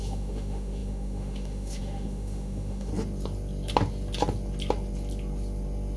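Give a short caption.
A person eating cup instant fried noodles with chopsticks: slurping and chewing.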